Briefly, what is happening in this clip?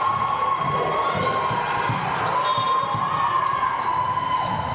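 Many girls' voices calling and cheering over one another during a volleyball rally, with a few sharp smacks of the ball being hit.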